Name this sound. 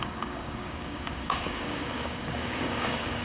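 room tone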